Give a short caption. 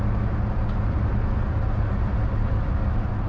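Steady drone inside a Hyundai coach cruising on an expressway: a constant low engine hum under road and tyre noise, unchanging throughout.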